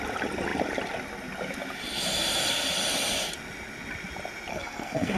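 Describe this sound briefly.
Scuba diver breathing through a regulator underwater.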